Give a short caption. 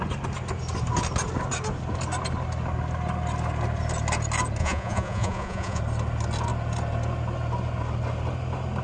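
Diesel engine of a mini bulldozer running under load.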